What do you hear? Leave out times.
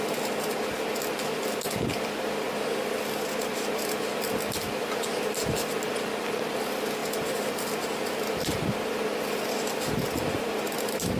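Small plastic-handled scissors snipping through a printed sticker sheet, cutting out stickers one after another.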